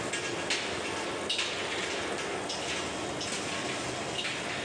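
Hot steel ball rolling mill working a glowing bar between its grooved rolls: a loud, steady rushing of water and steam, with a sharp knock roughly once a second.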